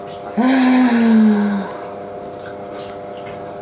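A person's voice holding a single drawn-out "mmm" for just over a second, starting about half a second in, its pitch sliding gently down. A faint steady hum sits underneath, with a light click of cutlery near the end.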